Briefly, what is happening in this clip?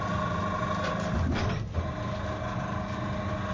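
Tyre changer's turntable motor and gearbox running with a steady whine while a tyre's bead is worked onto an alloy rim.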